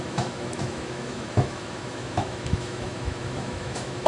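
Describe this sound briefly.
Scattered clicks, taps and knocks of hands and tools handling a Lenovo IdeaPad laptop's plastic bottom case.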